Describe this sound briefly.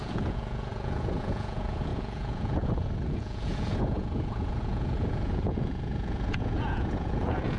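A boat's motor running steadily, a low hum with a continuous rumble, joined by a few brief knocks.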